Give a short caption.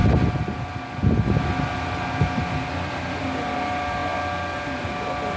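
Vacuum-forming machine's vacuum pump and cooling fans running steadily, a constant hum with a few steady whining tones and irregular low rumbles. The vacuum is being held on after forming to keep the acrylic's shape while the fans cool it.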